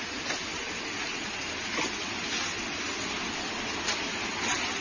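Footsteps crunching on dry leaves and dirt, a step every second or so, over the steady rush of a nearby waterfall.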